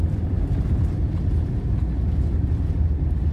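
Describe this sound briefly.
Airbus A320 cabin noise heard through the window seat: a steady rush and engine hum on final approach.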